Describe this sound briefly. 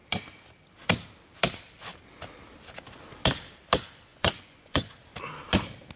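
Hammer blows on the head of a 36-inch steel trap stake, driving it into the ground to anchor a foothold trap.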